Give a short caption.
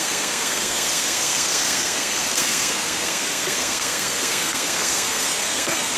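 Steady, even hiss of rainforest ambience, with a few faint taps or knocks scattered through it.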